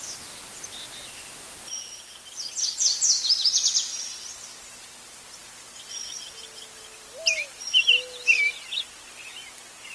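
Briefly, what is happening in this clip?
Small birds chirping and singing in short, repeated high phrases over a faint steady hiss.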